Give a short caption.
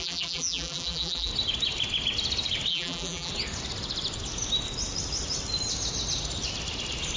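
Outdoor chorus of birds chirping and insects trilling: short chirps, quick pulsed trills and an occasional whistled glide, over a steady low background hiss.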